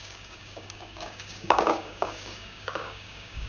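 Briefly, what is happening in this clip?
Cardboard box scraping and rustling as a cat shifts and turns inside it: a few short scratchy sounds.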